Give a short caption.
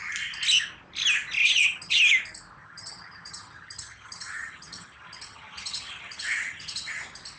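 Palm squirrel chirping.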